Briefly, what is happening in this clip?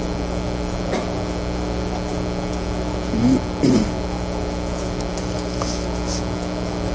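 Steady electrical mains hum from the lecture's microphone and sound system.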